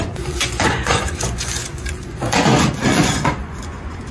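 Knocks and rattles of large square metal storage tins and their lids as griddle-cooked pancakes are packed into them. A quick run of knocks about two seconds in is the loudest.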